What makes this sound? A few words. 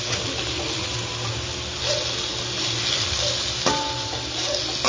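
frying chicken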